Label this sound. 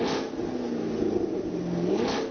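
car exhaust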